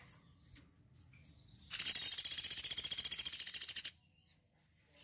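A woodpecker's rapid, high-pitched rattling call, starting about one and a half seconds in and lasting about two seconds.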